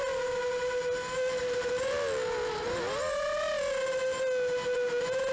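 Racing quadcopter's Emax 2204 2300 kV brushless motors spinning 5045 three-blade props, a steady whine heard close up from the onboard camera. The pitch holds mostly level with quick dips and rises as the throttle changes, dropping at the start and again about two and a half seconds in, then climbing.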